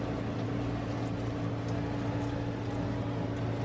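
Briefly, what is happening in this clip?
Bacon frying in a pan on a camp stove: a steady sizzle with occasional small pops over a low steady hum.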